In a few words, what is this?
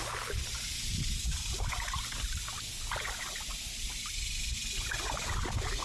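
kayak paddle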